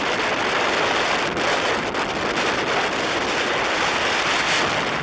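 Strong wind buffeting the microphone in a steady rush of noise, with surf from the sea mixed in.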